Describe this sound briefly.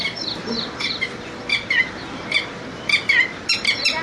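Red-wattled lapwings calling: many short, high chirps come one after another.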